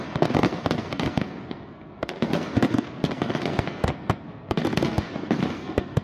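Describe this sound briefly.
Daytime aerial fireworks display.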